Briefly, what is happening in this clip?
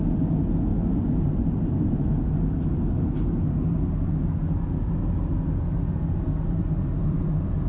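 Airbus A330-300 cabin noise in flight.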